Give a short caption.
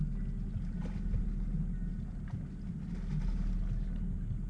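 Steady low rumble of a boat's outboard motor running at trolling speed, mixed with wind buffeting the microphone.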